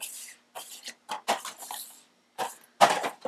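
A child coughing and clearing her throat in several short, noisy bursts; the loudest comes about three seconds in.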